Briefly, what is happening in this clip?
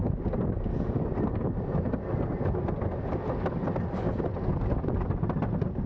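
Wooden roller coaster train rolling along its wooden track, its wheels rumbling and clattering.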